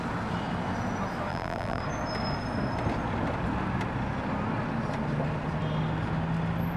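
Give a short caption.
Ride noise inside a moving city bus: a steady engine hum and road rumble.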